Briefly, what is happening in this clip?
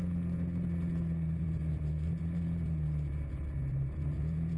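ATV engine heard from the handlebars, revving up and easing off several times as the throttle opens and closes.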